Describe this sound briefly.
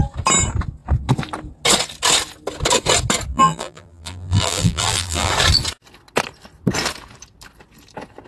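Loose stone chips and rubble clinking and scraping in several bursts.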